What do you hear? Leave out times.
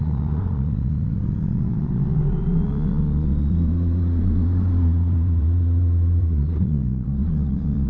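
Honda CTX1300's V4 engine running on the highway, with steady road and wind rumble.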